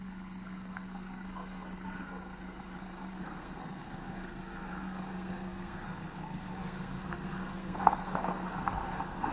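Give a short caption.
A motorhome's engine running at low speed as it drives in, a steady hum that grows louder as it approaches.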